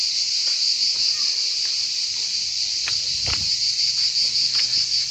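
Cicadas singing in chorus: a steady, high-pitched rasping din that turns slightly pulsing in the second half, with one faint knock about three and a half seconds in.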